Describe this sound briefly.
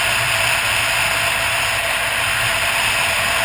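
Steady wind rush over the microphone of a motorcycle at road speed, with the low, even running of a Suzuki DR800's big single-cylinder engine underneath.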